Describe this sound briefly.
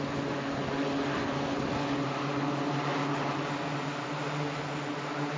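E-2D Advanced Hawkeye's twin turboprop engines and propellers.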